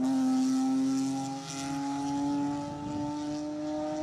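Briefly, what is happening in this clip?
Rally cars at full racing speed on a tarmac stage, first a BMW Z3. The engines rev hard and drop in pitch at each gear change.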